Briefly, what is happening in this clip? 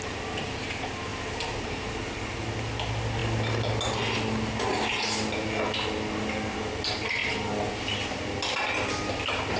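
Scattered light clinks and taps of forks and mussel shells against plates and the serving bowl as cooked mussels are picked out and eaten.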